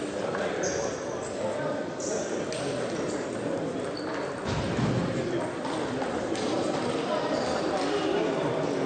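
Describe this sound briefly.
Table tennis balls clicking off bats and tables in rapid, irregular ticks from several games at once, over a steady murmur of voices in the hall.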